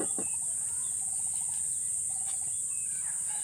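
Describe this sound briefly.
Steady, high-pitched chirring of crickets.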